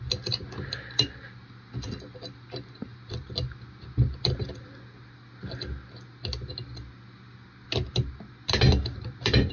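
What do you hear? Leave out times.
Steel picking wires clicking and scraping inside the keyway of an all-brass two-lever padlock. One wire tensions the bolt while the other works the levers. Faint scattered ticks throughout.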